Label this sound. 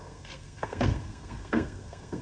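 door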